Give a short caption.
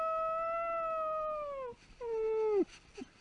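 A dog left alone by its owner, howling in distress.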